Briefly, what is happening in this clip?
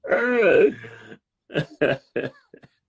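Men laughing hard: short bursts of laughter.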